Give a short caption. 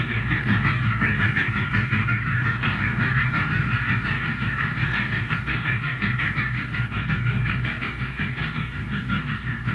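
Railway locomotive working in a yard during switching moves.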